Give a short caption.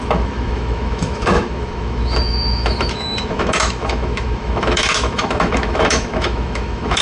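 Scattered clicks and knocks of hand-tool work on a motorcycle's plastic lower fairing as its mounting clamp is tightened.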